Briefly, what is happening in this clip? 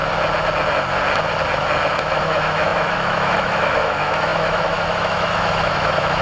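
Multirotor drone's electric motors and propellers buzzing steadily in flight, a constant whine that wavers slightly in pitch.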